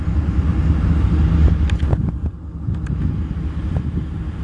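Four Norfolk Southern diesel-electric freight locomotives (ES44AC, Dash 9-40C, SD70M, AC44C6M) pulling a train slowly away from a stand, a steady low rumble with a few faint clicks.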